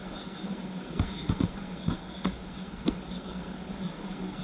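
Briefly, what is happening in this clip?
Raccoon eating oatmeal from a plastic bowl: scattered sharp clicks and taps against the bowl, about a dozen, at uneven intervals.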